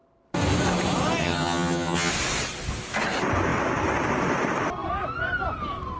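Violent thunderstorm: strong wind and torrential rain, loud and continuous, changing abruptly a few times. Near the end a pitched tone rises and then falls.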